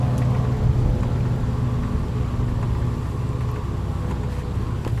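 Twin outboard motors of a Playcraft Twin X-Treme 2600 pontoon boat running at speed: a steady engine hum that fades a little as the boat pulls away.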